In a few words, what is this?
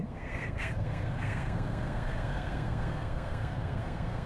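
motorcycle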